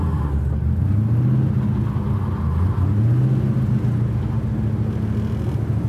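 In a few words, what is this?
car engine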